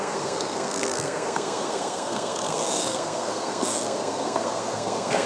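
River water rushing steadily over a rocky riffle, with a few short high rustling hisses about one, three and four seconds in.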